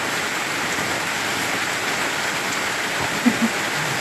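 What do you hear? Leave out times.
Steady rain falling on forest leaves and a river, an even hiss.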